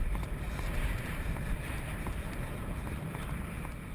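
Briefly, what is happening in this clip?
Wind rumbling on a bicycle-mounted GoPro's microphone, mixed with tyre and road noise from the moving bike.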